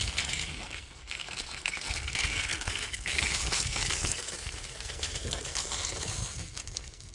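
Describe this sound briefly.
Black well drop pipe, with the pump wire taped to it, scraping and rustling as it is fed by hand down into the well casing and dragged along the ground.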